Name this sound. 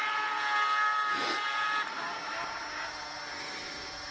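snowmobile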